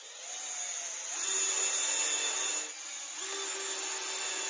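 Cordless drill running as it bores a pilot hole into the edge of laminated chipboard, with a steady motor whine. About three seconds in, the motor eases off briefly, then drills again.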